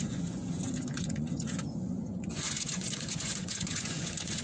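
Car cabin noise: a steady low engine and road rumble inside a car, with a rustling hiss joining about halfway through.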